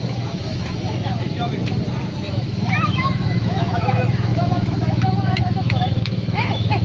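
Crowd of people talking over a steady low mechanical hum that grows louder about two and a half seconds in, with a few sharp clicks near the end.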